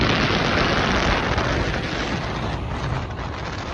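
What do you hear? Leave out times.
Wind rushing over the microphone with engine and road noise from a moving vehicle.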